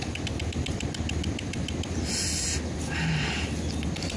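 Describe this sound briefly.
Rabbit nibbling food from a hand.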